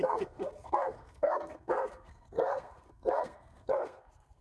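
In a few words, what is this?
dog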